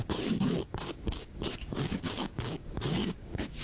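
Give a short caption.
Nail file scraping across fingernails in quick, repeated strokes, close to the microphone: the filing stage of a manicure, before buffing.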